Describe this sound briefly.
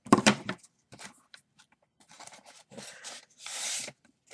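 Small paper envelope being opened by hand: paper rustling and ripping in short, irregular bursts.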